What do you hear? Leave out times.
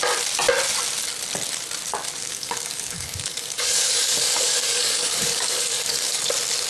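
Small tuna pancakes sizzling in canola oil in a non-stick frying pan.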